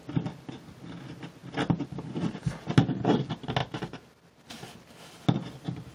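Plastic action figure being handled and posed, its joints clicking and rubbing as the legs and arms are bent: a run of irregular small clicks, the loudest about three seconds in.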